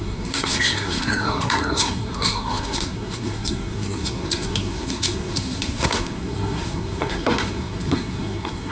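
Light scattered clicks, taps and scratches of kittens moving and pawing in a plastic tub and among foam puzzle blocks, with sharper taps about one and a half seconds in and again about seven seconds in. Two faint falling squeaks come about half a second in.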